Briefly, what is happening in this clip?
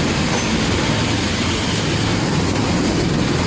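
Automatic steel wire mesh welding machine running, fed with wire from coils.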